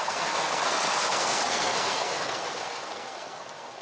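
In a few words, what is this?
sound sample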